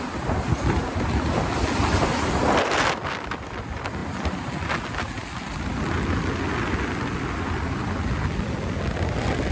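Wind rushing over the microphone of a Bajaj Pulsar 220 motorcycle riding at highway speed, with engine and road noise beneath. It surges briefly about two and a half seconds in and grows louder near the end.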